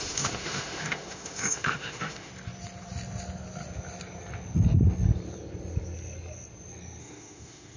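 Rustling and footsteps as hunting dogs and a person move through dry brush, with a loud low thump about four and a half seconds in.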